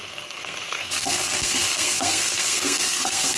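Hot oil sizzling in a metal kadai as curry leaves fry with whole spices and ginger-garlic paste, with a metal ladle stirring and tapping in the pan. The sizzle grows louder about half a second in.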